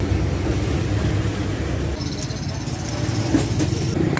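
Motorcycle engine running with a steady low rumble, broken briefly just after the start, with a couple of light metallic clicks near the end.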